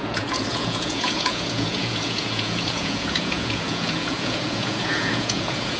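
Sliced small red onions frying in hot oil in a pan: a steady sizzle with scattered small pops and crackles.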